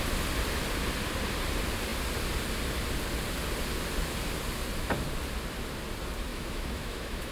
aubignan, trees and wind
In the early evening of a hot summer day. A strong wind coming up shaking the trees and leaves.
topographic field recordings - international ambiences and scapes